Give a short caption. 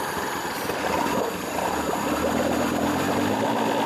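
Honda BF40D three-cylinder four-stroke outboard running in a test tank.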